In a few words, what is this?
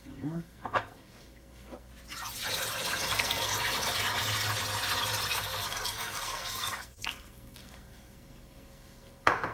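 pouring water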